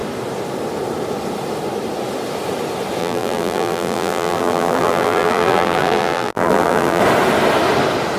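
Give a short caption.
Muddy flash-flood torrent rushing: a steady, noisy wash of water that swells and eases.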